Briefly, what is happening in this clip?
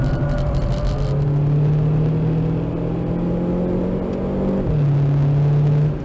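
Renault Clio RS 1.6-litre turbo four-cylinder engine under hard acceleration on a race circuit, heard from inside the cabin. The revs climb and drop back several times as it shifts gear, over steady road and wind noise.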